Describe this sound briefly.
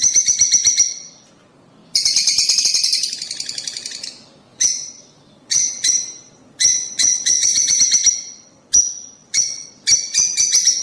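Lovebirds calling: sharp, high-pitched chirps repeated in quick bouts, with a few longer runs of dense chatter.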